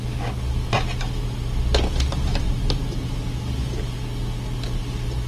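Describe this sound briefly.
Scattered light clicks and taps from a computer mouse and keyboard, over a steady low hum.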